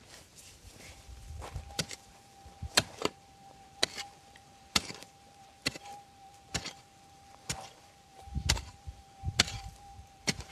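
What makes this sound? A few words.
pick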